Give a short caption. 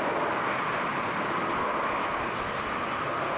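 Boeing 787 airliner landing: its jet engines whine steadily on approach while gusty wind rumbles on the microphone.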